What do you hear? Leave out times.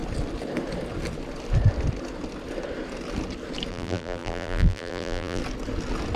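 Mountain bike ridden over a forest trail: steady tyre and rolling noise, with several low thumps from bumps.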